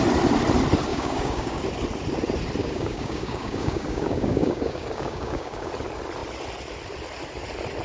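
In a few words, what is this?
ocean waves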